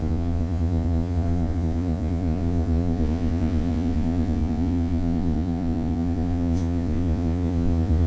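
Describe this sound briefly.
Volvo B7RLE bus's rear-mounted 7-litre six-cylinder diesel, heard from inside the passenger saloon, running with a steady low rumble.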